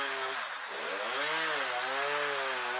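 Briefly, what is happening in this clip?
Chainsaw running at high speed, its pitch wavering up and down continuously.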